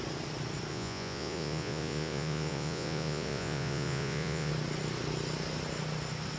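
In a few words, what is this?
insects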